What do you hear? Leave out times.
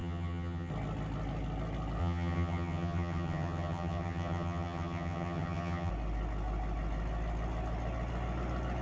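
Dodge Charger Scat Pack's 392 HEMI V8 running at a steady idle, heard through its exhaust as the car creeps forward off the ramps.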